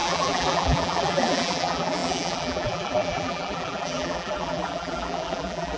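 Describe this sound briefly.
MARTA rapid-transit subway train running along an underground station platform.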